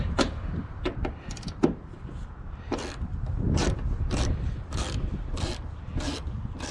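Socket ratchet wrench clicking as it is worked back and forth on a bolt: a few scattered clicks at first, then even strokes about twice a second from about two and a half seconds in.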